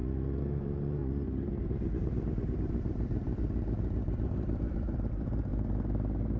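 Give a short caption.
Motorcycle engine running steadily while riding.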